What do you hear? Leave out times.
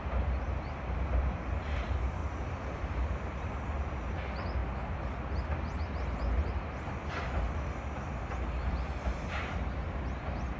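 Steam-hauled train moving slowly or standing close by.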